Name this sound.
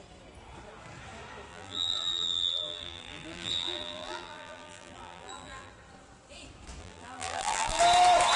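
whistle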